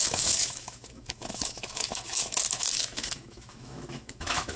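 Crinkling and rustling of the plastic and foil wrapping on a hockey trading card box and pack as it is handled, in short bursts with a lull just before the end.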